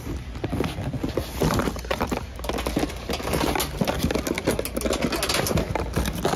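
Cardboard boxes knocking and rattling as they are loaded into a wire shopping cart: irregular short knocks, the loudest about a second in, over a low steady hum.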